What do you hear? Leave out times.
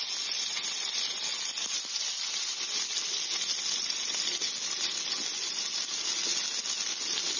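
Tomato rings frying in hot oil in a frying pan.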